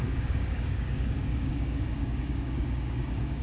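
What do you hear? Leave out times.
Volkswagen Passat R36's climate-control blower running at maximum fan speed on recirculation, a steady rush of air over the low hum of the idling engine.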